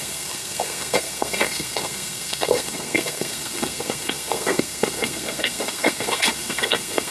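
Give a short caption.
Close-miked chewing of a soft, fluffy fry bread stick topped with whipped cream: wet mouth clicks and lip smacks at an irregular pace.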